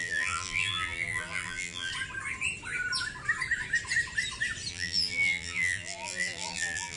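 Many caged white-rumped shamas (murai batu) singing at once in competition: a dense, overlapping mix of rapid chirps, whistles and trills that never pauses.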